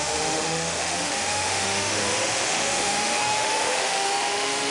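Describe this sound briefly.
Turbocharged Infiniti G35 coupe's V6 engine making a full-throttle pull on a chassis dyno.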